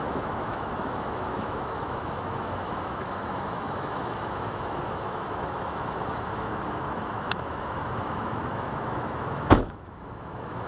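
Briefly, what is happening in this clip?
Steady low background rumble with no clear pitch.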